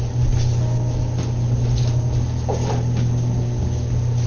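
Microwave oven running with a steady low hum, a few faint clicks and rustles over it.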